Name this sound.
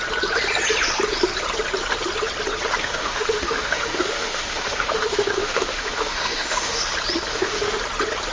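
water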